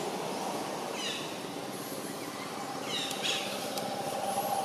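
Outdoor ambience: two clusters of short falling chirps, about a second in and again after three seconds, over a steady background drone.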